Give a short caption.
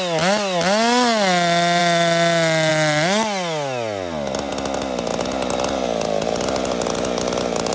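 Modified Stihl MS661 two-stroke chainsaw (modified cylinder and muffler) blipped up and down a few times, held briefly at full throttle.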